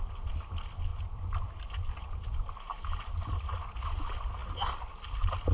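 Wind buffeting the microphone in uneven gusts, a heavy rumble, with shallow water lapping faintly at the shoreline.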